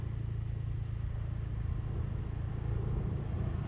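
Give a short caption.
A vehicle's engine droning steadily while driving along a street, with road and tyre noise over it.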